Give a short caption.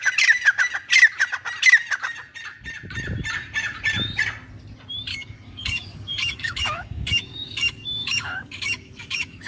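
Grey francolins calling.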